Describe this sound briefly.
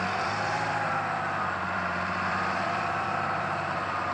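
John Deere 8400T tracked tractor's diesel engine working under load in deep mud.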